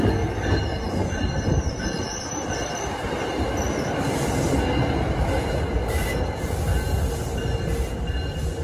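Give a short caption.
MBTA commuter rail train approaching and running past along the platform.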